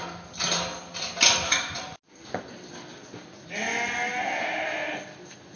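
A few sharp knocks and clatter, then after a brief dropout a farm animal gives one long call lasting over a second.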